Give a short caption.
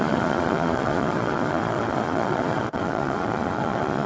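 Diesel railcar of the HIGH RAIL tourist train arriving at the platform.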